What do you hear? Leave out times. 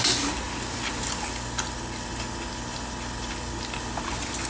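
A person chewing a mouthful of a wrap with the mouth closed, with a few short sharp clicks and smacks spread through the otherwise quiet chewing.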